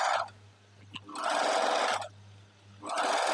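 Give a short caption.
Singer 2263 electric sewing machine stitching.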